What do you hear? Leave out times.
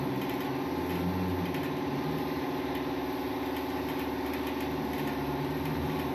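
Air-powered orbital sander running against the painted side panel of a horse trailer, sanding it down for refinishing: a steady machine hum that holds an even level throughout.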